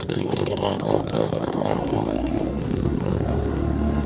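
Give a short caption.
Sport quad (ATV) engine being ridden around a gravel lot, its pitch revving up and dropping back again and again, with gravel crunching and clattering under the tyres.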